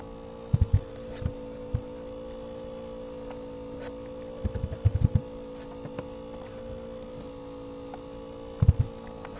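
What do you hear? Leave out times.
Steady electrical hum with a constant tone, under short clusters of computer keyboard and mouse clicks.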